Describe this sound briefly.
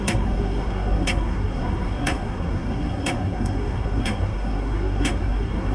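Trams and road traffic at a city intersection.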